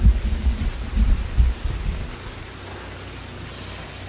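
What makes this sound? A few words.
microphone handling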